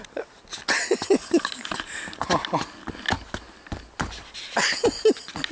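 Footsteps of rubber boots on the planks of a wooden footbridge, an irregular run of knocks, with rustling of waterproof rain-suit fabric and a couple of brief vocal sounds.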